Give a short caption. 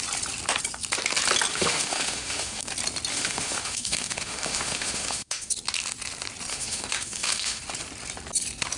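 Dyed chalk blocks and chunks crushed and crumbled by hand, a dense run of crisp crunching and crackling.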